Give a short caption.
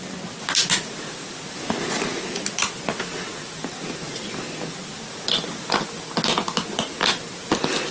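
Light clicks and taps from hands handling the phone and the camera.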